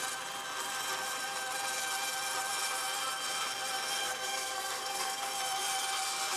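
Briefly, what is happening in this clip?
Band saw running and cutting through a sheet of fibreboard, a steady whine over the rasp of the blade.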